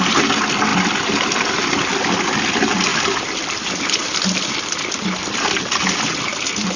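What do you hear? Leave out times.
Water running steadily from an outdoor standpipe tap over clothes being hand-washed, splashing into a plastic bucket and concrete basin below.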